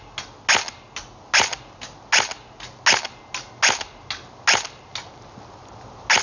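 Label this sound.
airsoft gun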